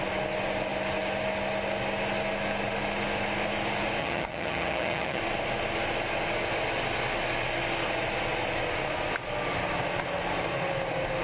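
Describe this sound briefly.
Stock Mazda Miata's four-cylinder engine at full throttle on a race track.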